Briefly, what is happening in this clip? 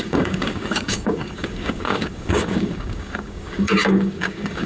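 Irregular metal clicks, clinks and knocks of hand tools and belt hardware as a new draper belt is fitted on a combine header, with no machine running.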